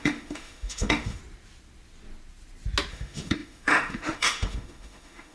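Spoon knocking and scraping against a stainless-steel pot while a stiff, floury playdough mixture is stirred, in a string of sharp clinks and knocks, the loudest two about four seconds in.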